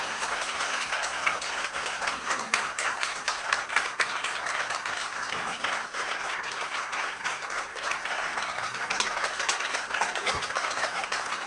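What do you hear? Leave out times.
Sustained applause from a room full of people clapping, an even crackle of many hands.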